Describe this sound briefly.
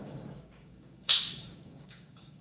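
An insect chirping in repeated trains of rapid, high-pitched pulses that stop and start, over a low rumble.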